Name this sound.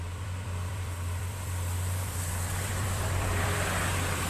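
truck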